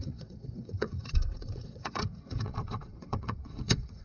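Scattered light clicks and rustling of plastic connectors and wire harness being handled as an Autostop Eliminator plug-in module is connected, with a sharper click about four seconds in as a connector latches.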